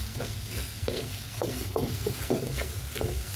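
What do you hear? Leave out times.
Sliced hotdogs and corned beef sizzling in oil in a pan, stirred with a wooden spatula: a steady frying hiss.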